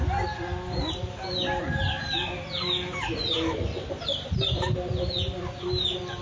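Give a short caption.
Chickens clucking.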